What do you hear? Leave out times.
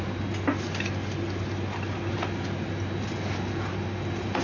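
Steady hum of a Boeing 737 MAX galley, with scattered clicks and crinkles of foil-wrapped meal casseroles and metal trays being handled and loaded into a galley oven.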